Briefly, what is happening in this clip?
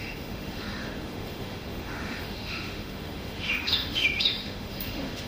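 Birds calling outdoors.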